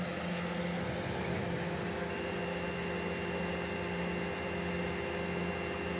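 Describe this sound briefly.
The spindle motor and stepper drives of a mini five-axis CNC machine run with a steady hum while it carves a wooden blank.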